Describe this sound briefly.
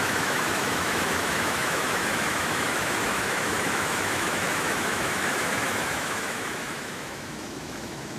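Spring-fed stream rushing over moss-covered rocks in whitewater rapids, a loud, steady rush of water.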